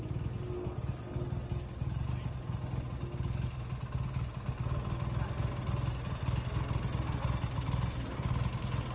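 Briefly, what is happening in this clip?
BSA Gold Star single-cylinder four-stroke motorcycle engine running steadily at idle, with the even pulsing beat of its exhaust.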